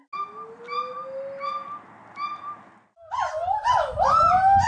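Gibbons calling: short hoots repeated about twice a second over a faint slowly rising note, then from about three seconds in, loud whooping calls that swoop up and down in pitch one after another.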